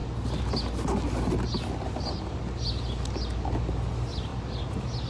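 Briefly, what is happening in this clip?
A small bird chirping over and over in short high notes, over a steady low hum. A few sharp knocks and scrapes of a cardboard box being handled and opened break in.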